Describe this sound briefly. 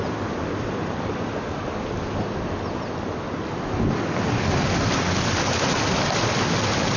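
Fast water rushing and foaming over seaweed-covered rocks, with some wind on the microphone.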